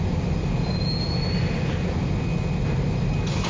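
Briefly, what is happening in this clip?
Kawasaki Heavy Industries C151 metro train at an underground platform.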